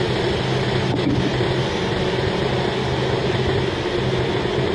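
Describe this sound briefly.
Stir-frying shrimp and vegetables in a hot wok: a steady hum and sizzle, with the slotted spatula knocking and scraping against the pan at irregular moments.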